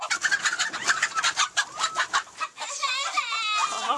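Chickens clucking and squawking close by: a fast, loud run of short calls, then a longer wavering call near the end.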